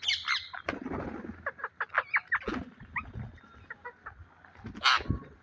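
A flock of rose-ringed parakeets giving many short chirps and squawks, with wings flapping as they feed; one louder burst comes about four and a half seconds in.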